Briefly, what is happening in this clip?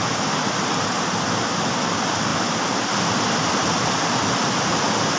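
Water rushing over a small rocky cascade in a stream: a loud, steady, even roar of white water.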